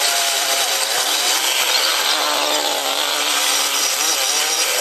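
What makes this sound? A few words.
boring machine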